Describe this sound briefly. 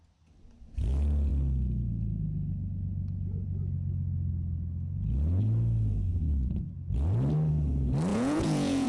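Exhaust of a BMW E36 fitted with an M54B30 3.0-litre straight-six and a custom dual-tip exhaust.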